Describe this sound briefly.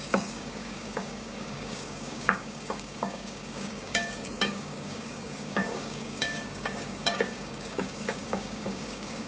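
Chopped onion, ginger and garlic sizzling in oil in a nonstick frying pan while a wooden spatula stirs them, tapping and scraping against the pan.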